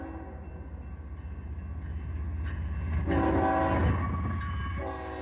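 Norfolk Southern diesel freight locomotive approaching and passing close by, its engine rumbling low while its multi-chime air horn sounds a chord at the start, again loudest about three seconds in, and briefly near the end. The sound cuts off suddenly just before the end.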